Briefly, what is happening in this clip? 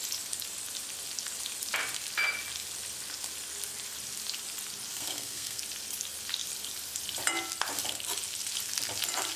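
Green chillies, curry leaves and whole spices sizzling in hot oil in an aluminium kadhai: the tempering (phodni) for poha chivda. A metal slotted spatula stirs and scrapes against the pan.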